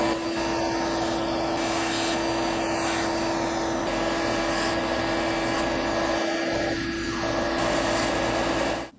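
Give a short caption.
Benchtop belt-and-disc sander running, pine wood pressed against the abrasive: a steady motor hum under a loud sanding hiss.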